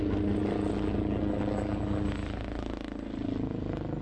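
Eurocopter Tiger HAD attack helicopter in flight, its main rotor chopping rapidly with a steady hum that fades about halfway through.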